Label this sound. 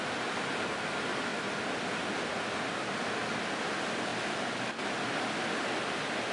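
car wash spray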